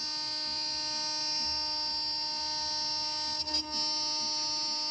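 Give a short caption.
A 24,000 rpm, 2.2 kW CNC router spindle milling a slot in aluminium plate, giving a steady, high, multi-tone whine.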